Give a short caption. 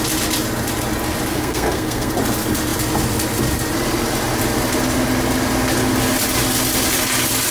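Broccoli in olive oil sizzling and crackling in a hot frying pan.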